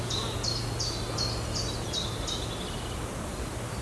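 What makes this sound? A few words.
bird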